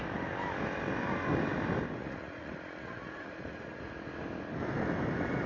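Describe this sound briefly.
Honda XR125's single-cylinder four-stroke engine running steadily while under way.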